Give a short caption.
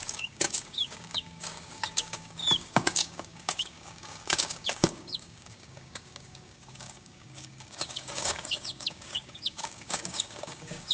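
Barred Rock chicks peeping in short high notes, scattered through the whole stretch, while they scratch, peck and flutter in wood shavings, with frequent light rustling and tapping.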